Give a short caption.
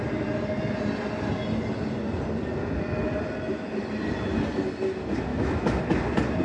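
Freight train of multilevel autorack cars rolling steadily past, steel wheels rumbling and clicking over the rail joints.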